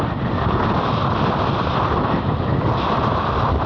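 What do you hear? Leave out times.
Strong wind buffeting the microphone on a Laser Radial dinghy sailing in 25–35 knot winds, mixed with the rush and splash of choppy water and spray along the hull.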